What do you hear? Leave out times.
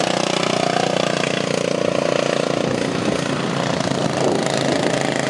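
Racing lawn mower's engine running hard, its pitch rising and falling again and again as the throttle opens and eases.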